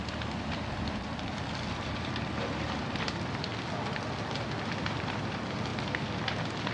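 Old dry wooden sawmill building fully ablaze: a steady rush of flames with frequent sharp crackles and pops of burning timber.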